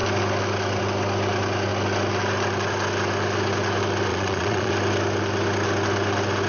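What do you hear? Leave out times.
Milling machine running with a steady motor hum while a small drill bit is fed into a metal block held in the vise.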